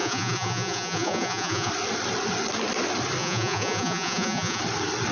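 Chopped onions frying in hot oil in a pot, a quiet steady sizzle, with a few short clicks about two and a half and three and a half seconds in.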